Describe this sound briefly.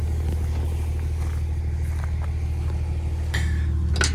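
Truck engine idling steadily after being started, its low hum shifting abruptly a couple of times, with a few sharp clicks over it.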